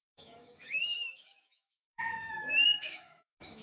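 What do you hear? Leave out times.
Sooty-headed bulbul (kutilang) singing.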